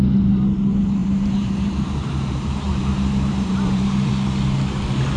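Motorboat engine running with a steady drone as the boat goes by on the channel.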